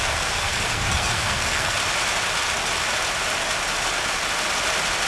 Sound effects > Natural elements and explosions
Thunderstorm with moderate level rain falling onto a metal roof with overflowing gutters dripping onto cement and coy mats. Recorded with a Zoom H6.